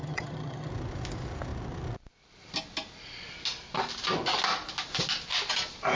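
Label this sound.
furnace burner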